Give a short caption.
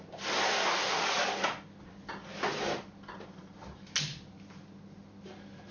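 Knocks and bumps against the kitchen fittings and appliance tops as a person climbs up to a high shelf and back down.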